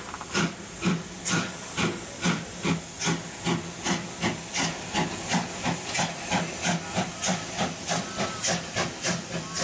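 Prussian P8 steam locomotive 638.1301 working hard as it pulls its train, its exhaust chuffing in sharp, even beats over a steady hiss of steam. The beats quicken from about two to about three a second as the engine gathers speed. Near the end the hiss drops away abruptly.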